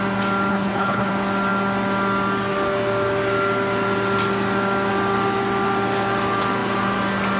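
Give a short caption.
22 kW rotary screw air compressor running steadily: an even machine hum made of several steady tones from its electric motor and air end.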